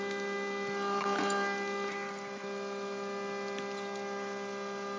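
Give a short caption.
Microwave oven running while heating a mug of milk.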